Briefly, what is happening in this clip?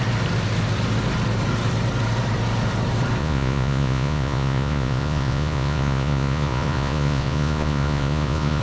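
Engine of a homemade three-wheeled all-terrain vehicle running steadily on the move.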